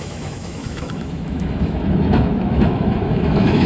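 Heritage tram running along street rails, its low rumble growing louder as it comes close, with the wheels clicking sharply on the track several times in the second half.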